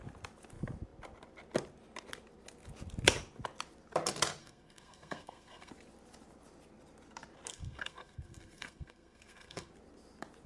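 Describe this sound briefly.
Taped fiberglass casing of a lithium battery pack being cut along its seams and peeled back.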